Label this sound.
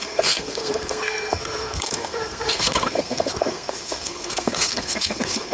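knocking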